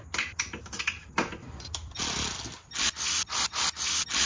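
Cordless ratchet running in several short bursts and one longer run, driving in the mounting bolts of a new A/C compressor. A few sharp clicks and knocks of metal parts come in the first two seconds.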